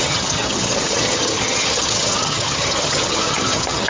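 Wood fire burning with dirty engine oil in a metal mesh fire pit: a steady hiss, with a couple of small crackles near the end.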